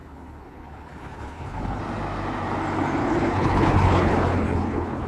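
A motor vehicle driving past on the road: tyre and engine noise with a low hum, growing louder over about four seconds, peaking about four seconds in, then fading.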